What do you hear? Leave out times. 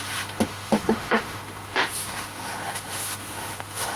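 Hands handling the inclinometer and its packaging.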